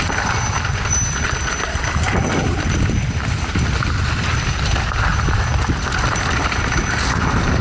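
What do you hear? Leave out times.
Mountain bike descending a dirt trail: tyres bumping over the ground with a constant clatter of quick knocks from the bike, over a steady low rumble.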